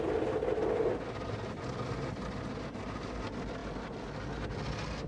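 Automatic car wash heard from inside the car: rotating brushes scrubbing and water spraying against the body and windows, a loud steady rumble and swish. A higher hiss builds and then cuts off suddenly near the end.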